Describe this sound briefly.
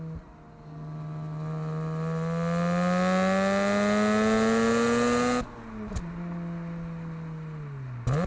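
Mazda RX8's 13B Renesis two-rotor rotary engine exhaust under hard driving. Its pitch climbs as it revs and falls back sharply several times through the gear changes, with a brief click at some of the drops.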